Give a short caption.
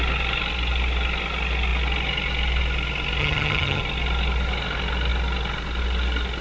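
Farm tractor engine running steadily while pulling a hay baler and bale wagon, with a low, regular throb.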